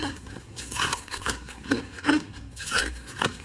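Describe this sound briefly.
Crushed ice crunching as it is chewed, in quick runs of sharp crunches, close to the microphone, with a metal spoon scraping and scooping ice in the bowl.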